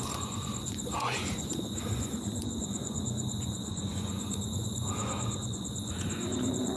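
Crickets trilling steadily in the night, a faint high continuous trill. One short, louder swish about half a second in.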